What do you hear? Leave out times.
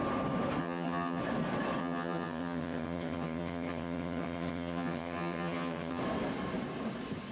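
Twin-section diesel locomotives running along a station track: a heavy diesel rumble with wheel and rail noise.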